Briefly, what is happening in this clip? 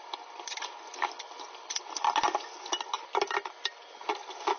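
Kitchen tap running into a stainless steel sink while dishes are washed by hand, with frequent clinks and knocks of plates, bowls and utensils.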